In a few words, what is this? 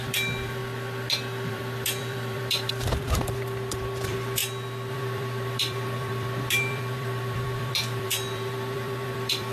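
relay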